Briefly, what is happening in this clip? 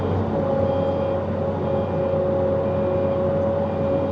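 Zoomlion ZE215E excavator heard from inside the cab.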